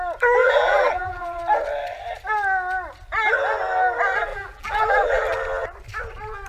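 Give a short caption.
A pack of coonhounds barking treed at the foot of a tree, the hounds' sign that they have a raccoon up it.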